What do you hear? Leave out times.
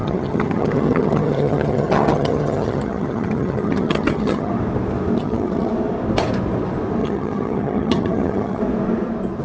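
Busy restaurant kitchen noise: a steady rush under a few sharp metal clanks of ladle and pans.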